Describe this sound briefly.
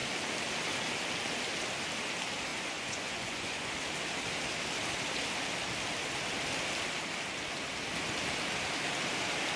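Heavy downpour: rain pouring steadily onto leaves, plant pots and a flooded paved yard, a continuous hiss of splashing water.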